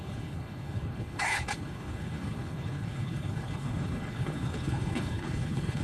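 Steady rumble of motorbike traffic on a city street, with one brief, sharp, high clink about one and a half seconds in.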